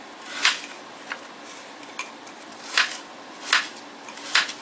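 Plastic spoon stirring oats in a glass mason jar, knocking against the glass with four sharp clicks spread over a few seconds.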